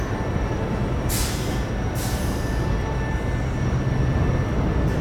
*Binaural Recording* Amusement park, Roller coaster, people screaming, Harley Davidson, motorcycle.
CA-14 omnis > DR100 MK2